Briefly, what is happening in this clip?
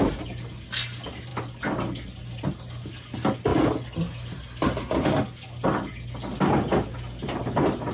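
Scattered knocks and clatter of kitchen things being handled as an egg carton is taken out of the refrigerator and set on the counter, over a steady low hum.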